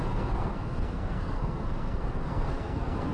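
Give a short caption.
BSA Gold Star 650's single-cylinder engine running steadily while riding, with wind rushing over the onboard microphone.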